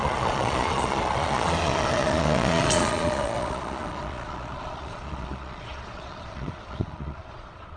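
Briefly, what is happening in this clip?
ICF diesel-electric multiple unit (DEMU) passenger train sounding a several-note horn in two blasts.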